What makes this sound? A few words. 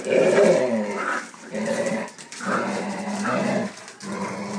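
dog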